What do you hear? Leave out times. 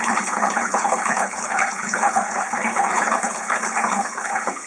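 Bathroom sink faucet running steadily into a basin of water, with hands splashing as a pigeon is rinsed under the stream.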